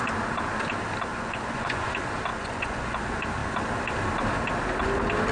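Car turn-signal indicator ticking steadily, about three clicks a second, over low road and engine noise in the cabin. A faint tone rises in pitch near the end.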